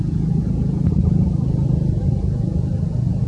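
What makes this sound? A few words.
rumble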